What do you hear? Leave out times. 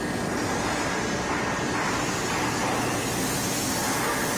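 Steady loud din of an automatic foundry moulding line and its conveyor running.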